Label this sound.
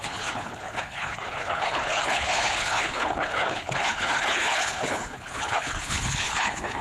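water splashing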